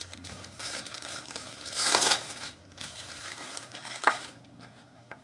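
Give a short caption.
A thin brass sheet and a brass tube set down and shifted on a wooden workbench give sharp metallic clinks and knocks.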